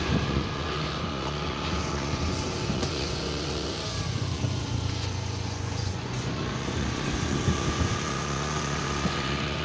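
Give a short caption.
Road traffic heard from a moving motorcycle: the bike's engine running steadily under rushing wind, with trucks and other vehicles going past.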